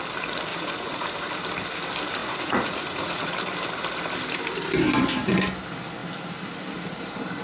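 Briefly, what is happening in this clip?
Wooden spatula stirring and scraping potatoes in thick tomato-onion masala in a nonstick wok, with frying sizzle under the strokes.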